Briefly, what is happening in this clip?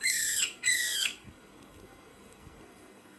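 Young Alexandrine parakeet giving loud, harsh squawks in two pairs.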